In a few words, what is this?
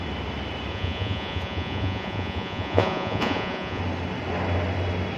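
cricket ball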